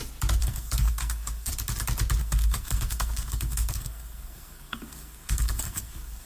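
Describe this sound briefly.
Typing on a computer keyboard while entering a username and password.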